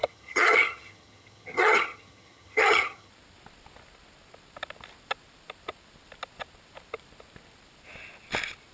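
A dog barks four times, about a second apart. Then, for several seconds, a dog sniffs right at the camera with light ticks and clicks, and a few louder snuffles come near the end.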